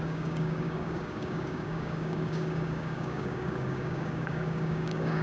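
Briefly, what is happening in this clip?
Airbus A340-300 cabin noise while taxiing: its CFM56 engines at idle give a steady low hum under an even rush, with a few faint clicks.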